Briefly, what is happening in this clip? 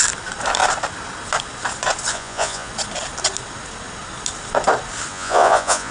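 Small plastic handling noises, scattered clicks and scrapes, as a white PVC pipe is handled and a small DC motor with its wires is pushed into it, over a steady hiss.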